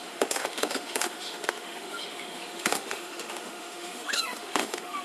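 Airport baggage carousel running: irregular clacks and knocks with short squeals, over a steady faint hum.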